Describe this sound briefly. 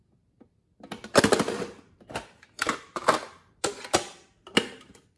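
Sharp, irregular clicks, taps and rattles from a pink tin novelty clock being handled.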